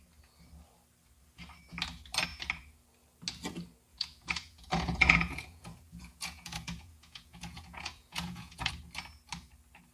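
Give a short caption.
Loose chainsaw chain clinking and rattling as it is handled by hand and fitted around the bar and drive sprocket, with irregular clusters of light metallic clicks and taps.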